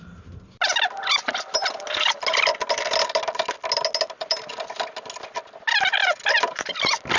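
A wrench working the aluminium AN fitting on a braided steel oil line, loosening it: a busy run of metal clicks and rattles begins about half a second in, with squeaks and squeals that are loudest near the end.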